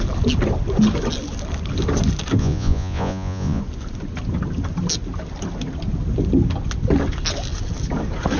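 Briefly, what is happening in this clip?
Wind rumbling on the microphone and water sloshing against the hull of a small open boat, with scattered light knocks.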